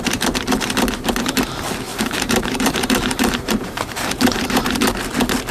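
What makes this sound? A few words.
seat belt buckle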